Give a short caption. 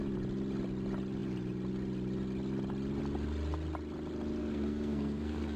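A small vehicle's engine heard from inside the cabin while driving on a rough unpaved mountain road, with rattling and clatter over the bumps.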